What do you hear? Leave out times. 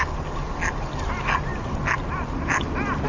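African penguins calling: many short calls in quick succession over a steady low rumble.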